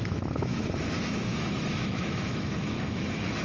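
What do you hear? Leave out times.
Fast boat running at speed on open water: a steady engine drone mixed with the rush of the wake along the hull and wind buffeting the microphone, which swells louder in gusts.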